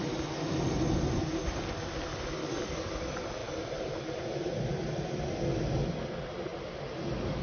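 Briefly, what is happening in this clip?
Steady jet whine and rumble of aircraft running on the airport apron, with a constant hum under it and no break.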